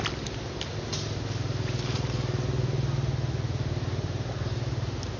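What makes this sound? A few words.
engine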